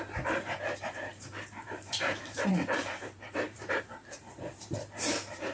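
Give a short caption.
Border collie panting close by in quick, irregular puffs, with a few stronger breaths along the way.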